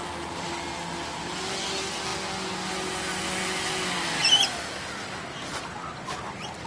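Electric motors and propellers of a large four-engine Hercules model airplane running with a steady drone, which drops in pitch and fades about halfway through. Short high bird chirps follow, one loud one just as the drone fades.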